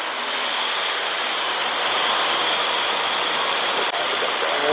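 Steady drone of a Piper Super Cub's engine and propeller mixed with wind rushing through the open cabin windows, heard inside the cockpit while the plane climbs. A brief click about four seconds in.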